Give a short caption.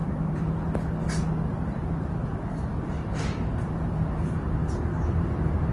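A steady low mechanical hum and rumble, with a few faint clicks.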